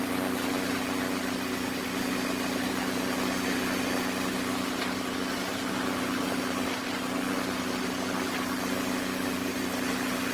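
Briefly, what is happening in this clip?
Quicksilver ultralight's engine and propeller droning steadily in level flight, with rushing air over the open seat.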